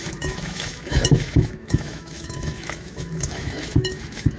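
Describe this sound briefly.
Hands kneading a wet ground-beef meatloaf mixture in a glass mixing bowl: squishing, with irregular knocks and clinks against the glass.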